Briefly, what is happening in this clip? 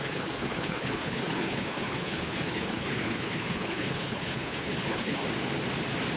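Thermal lance (UltraOxibar burning bar) burning with oxygen as it cuts open a copper furnace's tap hole: a loud, steady rushing hiss that never breaks.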